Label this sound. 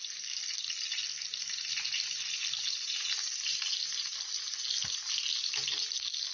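frying fish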